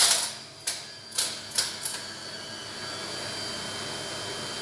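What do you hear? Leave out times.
Relays and contactors of a 1970s Otis relay lift controller and floor selector clicking and clunking in irregular bursts, as the lift is called and dispatched, over the steady high whine and hum of the DC drive machinery. After the last burst of clicks the machine runs steadily as the car travels.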